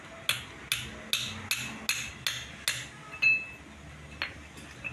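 Hand hammer striking the steel yoke and bearing cups of a propeller-shaft universal joint on a steel block: a run of about seven sharp metal strikes, a little over two a second, then a louder strike with a brief metallic ring, and two lighter taps near the end. The work is a stage in replacing a worn, rusted universal-joint cross.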